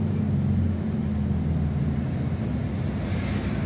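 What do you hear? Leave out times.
City bus running, heard from inside the passenger cabin.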